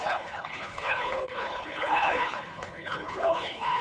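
Several men's voices shouting and calling out at once across an outdoor football pitch, overlapping shouts rising and falling throughout.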